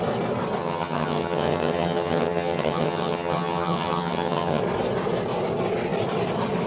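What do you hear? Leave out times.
Handheld butane torch burning with a steady hiss as it is passed back and forth over wet acrylic pour paint.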